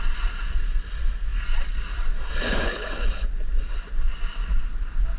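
Skis hissing and scraping over soft snow through a series of turns, with one louder, longer scrape about two and a half seconds in.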